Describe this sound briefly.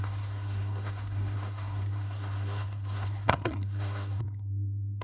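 Hands working open a cardboard COVID-19 antigen test kit box: scattered sharp clicks, crinkles and tearing of the packaging over a steady low hum.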